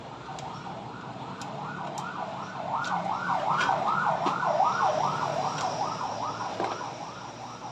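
Emergency vehicle siren in a fast yelp, its pitch sweeping up and down about three times a second, growing louder about two and a half seconds in and fading again toward the end. A few light clicks sound over it.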